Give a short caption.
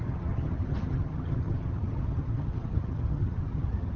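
Outdoor garden ambience.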